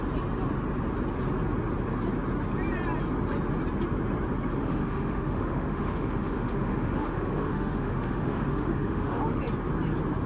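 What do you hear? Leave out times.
Steady cabin noise of an Airbus A380 in flight, an even rumble and hiss of engines and airflow.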